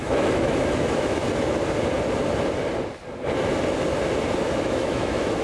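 Hot-air airship's propane burner firing in two long blasts: a loud, steady rushing noise that starts sharply about half a second in, breaks off briefly just past halfway, then runs again until it cuts off near the end.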